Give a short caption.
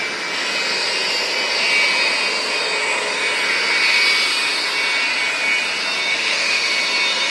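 Aermacchi MB-339 PAN jet trainer's Rolls-Royce Viper turbojet whining as it taxis.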